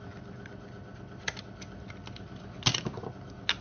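A few sharp clicks and snaps as the battery cover of a Nokia C6 phone is pried off and the battery handled, the loudest about two and a half seconds in, over a steady low hum.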